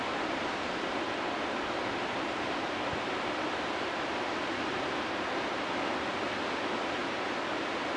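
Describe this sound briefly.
Whitewater river rapids rushing steadily over a standing wave.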